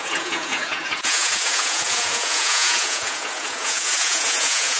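Dry mustard-stalk straw rustling and crackling as it is handled and gathered into a wicker basket, starting suddenly about a second in and swelling and easing as armfuls are moved.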